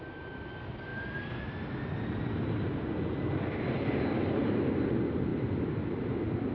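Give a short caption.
Jet airliner engines.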